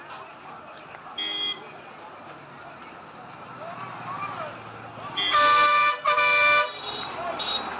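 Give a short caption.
Vehicle horns honking in street traffic.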